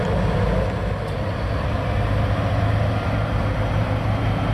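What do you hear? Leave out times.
Diesel engines of semi trucks and passing cars in a slow convoy, a steady run of engine rumble and road noise.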